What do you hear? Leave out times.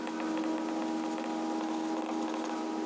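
Extra-fine steel fountain pen nib (Pilot Penmanship EF in a Pilot Prera) writing on Rhodia paper: quick, irregular scratches and small ticks as the letters are formed, over a steady hum.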